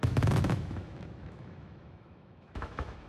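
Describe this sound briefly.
Daytime fireworks: aerial shells bursting with a series of sharp separate bangs, a short lull.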